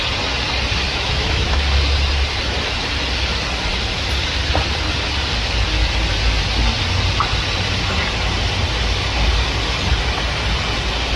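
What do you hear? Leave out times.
Hot oil sizzling steadily in a deep fryer as large breaded chicken cutlets fry, over a steady low rumble, with a few light clicks of metal tongs.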